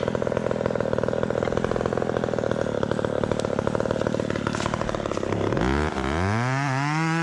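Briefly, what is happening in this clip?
McCulloch Pro Mac 570 two-stroke chainsaw cutting into the base of a tree. The engine runs steadily in the wood and several times climbs sharply to a high whine at full throttle before dropping back.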